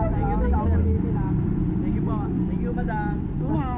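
People talking, with no clear words, over a steady low rumble of vehicle engines.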